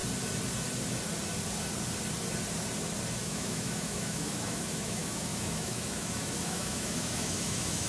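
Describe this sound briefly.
Steady hiss of steam from a parked, fired-up steam locomotive, with a low hum underneath.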